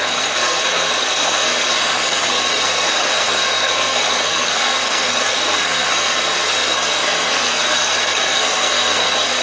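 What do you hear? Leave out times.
Milling machine running steadily with an end mill cutting an aluminium cylinder block.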